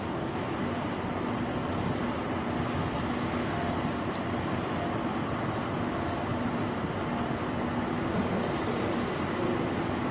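DD51 diesel-hydraulic locomotive, with its twin diesel engines, running steadily as it moves slowly while hauling passenger coaches in a shunting move: a continuous engine drone with a low steady hum.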